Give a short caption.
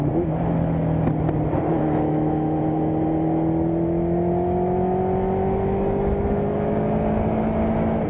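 Motorcycle engine running under way, its pitch slowly rising and falling with the throttle.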